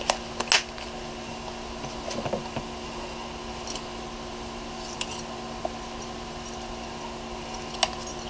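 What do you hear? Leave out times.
Handling noise from Polaroid camera accessories in their case: scattered small clicks, taps and rustles of paper, a leather strap and small metal and plastic parts.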